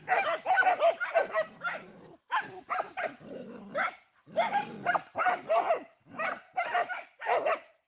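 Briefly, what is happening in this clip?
A pack of dogs barking at a python, in quick overlapping runs of barks with only brief lulls.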